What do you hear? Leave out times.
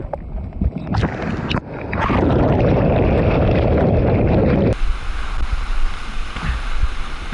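Whitewater rushing and crashing around a kayak, heard through a boat- or body-mounted action camera, with splashes hitting the microphone.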